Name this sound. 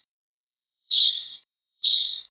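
bird chirp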